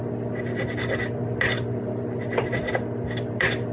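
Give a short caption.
A kitchen knife slicing raw pork on a wooden cutting board: soft scratchy sawing strokes through the meat, broken by several sharp knocks of the blade striking the board.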